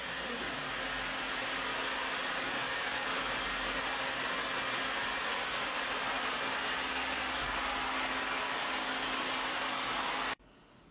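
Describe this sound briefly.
Water spraying from a salon shampoo-basin spray head onto hair.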